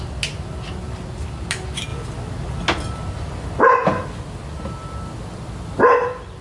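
A dog barks twice, about two seconds apart, both barks loud and short. Before them come a few light clicks and taps.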